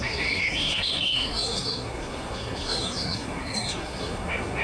Chem. de la Roche Merveilleuse, Cilaos, Réunion - 20210909-1307-passages-d-oiseau-cul-blanc
La Réunion, France